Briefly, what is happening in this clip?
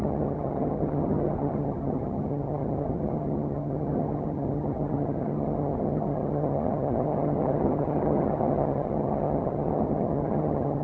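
Muffled wind rush on an action camera's microphone and bicycle tyre rumble on concrete during a fast downhill ride.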